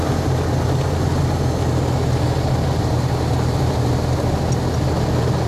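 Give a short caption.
Robin DR 400's Lycoming flat-four engine and propeller running steadily at low power while the plane taxis on grass, heard from inside the cockpit.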